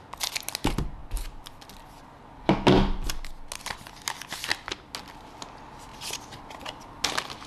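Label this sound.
scissors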